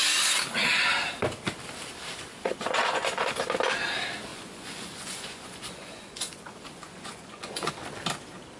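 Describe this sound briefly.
Cordless drill driving a screw into a wooden frame joint in two short bursts.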